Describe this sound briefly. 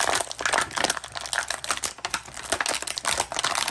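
Plastic toy packaging of a boxed action figure being crinkled and pulled apart.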